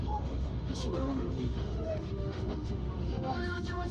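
Low, steady rumble of a moving stretch limousine heard from inside the cabin, under voices talking in the back; a voice rises into a held, pitched call near the end.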